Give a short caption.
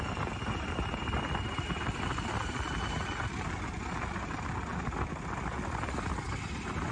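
Steady wind buffeting on the microphone and the engine of a motorbike riding along the road.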